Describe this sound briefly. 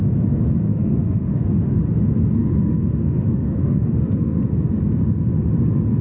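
Steady low roar of engine and airflow inside the cabin of a Boeing 737-800 climbing out after takeoff with its flaps still extended, with a faint steady whine over it.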